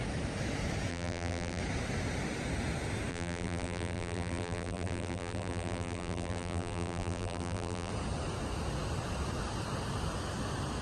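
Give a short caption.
Heavy flow of water pouring down the stepped stone spillway of a large masonry dam.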